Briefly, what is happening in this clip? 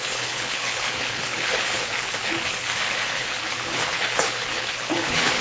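Chicken and chopped cabbage frying in hot oil in a large pot, a steady sizzling hiss as it is tossed with a wooden spatula, with a few light knocks of the spatula.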